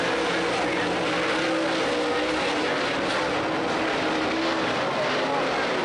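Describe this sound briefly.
Dirt late model race cars' V8 engines running hard around a dirt oval, several at once in a continuous din whose pitch wavers up and down as the cars go through the turns and down the straights.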